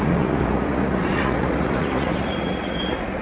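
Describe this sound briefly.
Car driving past and pulling in, engine and tyre noise slowly fading.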